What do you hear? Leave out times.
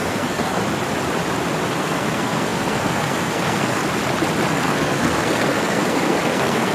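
Stream water rushing and splashing over rock ledges and a small waterfall.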